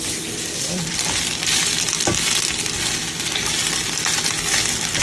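Onion and fresh spinach sizzling in oil in a frying pan. The sizzle grows louder about two seconds in as the spinach goes in, with a wooden spatula scraping and clicking against the pan as it is stirred.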